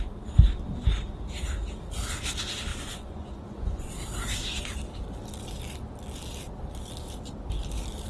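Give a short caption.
Silicone spatula mixing chocolate cookie dough in a glass bowl.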